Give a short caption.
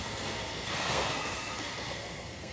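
Small waves breaking gently at the shoreline and washing up over shell-strewn sand in foam.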